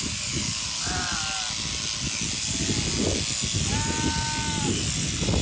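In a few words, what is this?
sheep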